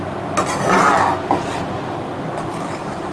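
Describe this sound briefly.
A metal spoon stirring and scraping a stainless steel pan of simmering coconut curry in a few separate strokes.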